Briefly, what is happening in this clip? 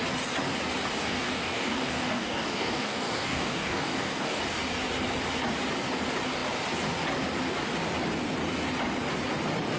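Gabion hexagonal wire mesh weaving machine running: a loud, steady metallic clatter with an even rhythm.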